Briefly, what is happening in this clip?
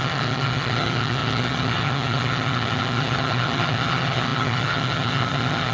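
Syma X1 quadcopter's small electric motors and propellers whirring steadily, heard from a camera on the craft, the pitch shifting slightly as it flies.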